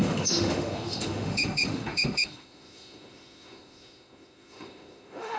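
Outdoor ambience with a few light knocks and a quick run of short high chirps. About two and a half seconds in, the sound cuts off to near silence.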